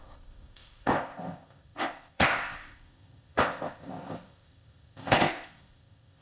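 A series of about seven irregular knocks and clatters, each dying away quickly, like hard objects being set down or handled in a small room.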